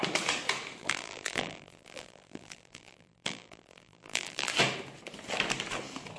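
Cardboard box and clear plastic wrapping being handled and pulled open: plastic crinkling with taps and scrapes of cardboard, in irregular bursts with a short lull about three seconds in.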